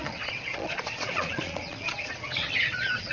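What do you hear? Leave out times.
A flock of chickens clucking and making short calls as they peck feed from a trough, with scattered sharp clicks of beaks striking the feeder.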